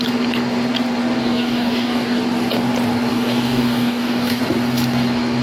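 Chewing fishballs, heard as a few sharp mouth clicks and smacks (the loudest just after the start), over a steady low mechanical hum.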